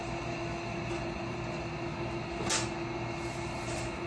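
A steady low electrical or fan-like hum, with one short knock or clack about two-thirds of the way in as clothing and objects are handled.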